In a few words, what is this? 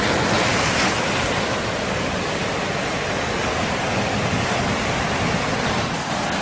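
ocean waves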